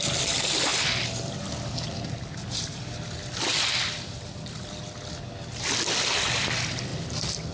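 Small waves washing onto a sandy shore in hissing surges about every three seconds, over the faint steady hum of a toy remote-control boat's motor out on the water.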